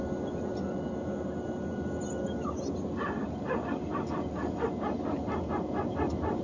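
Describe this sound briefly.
Jet airliner cabin noise while taxiing, heard from a window seat: a steady engine rumble with several held whining tones.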